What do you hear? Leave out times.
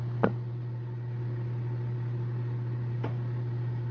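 Corn kernels sizzling and crackling in a frying pan.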